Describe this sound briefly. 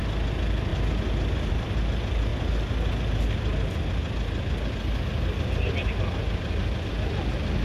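Steady low rumble of a V8 SUV's engine idling close by, with a crowd's indistinct chatter over it.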